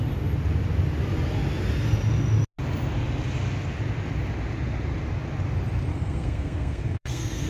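Steady city street background with low traffic rumble, with two split-second dropouts, about three seconds in and near the end.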